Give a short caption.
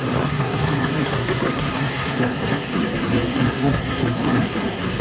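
Electric meat grinder running steadily with a hum and a rattle as it pushes soft dough out through its cutting plate.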